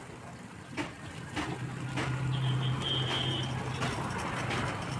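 Sharp metal clinks on a flat iron griddle, every half second to a second, from the steel spatula and utensils of a chowmein stall, over a steady low engine hum from road traffic.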